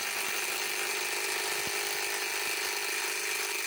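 Flex 1451 mid-torque cordless impact wrench, on a 3.5 stacked-lithium battery, hammering without a break as it tightens a one-and-a-half-inch hitch-ball nut.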